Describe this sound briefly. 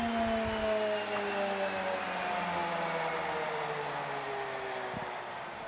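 Makita 2040 thickness planer on a test cut with freshly sharpened knives. The motor's whine is still rising as it comes up to speed.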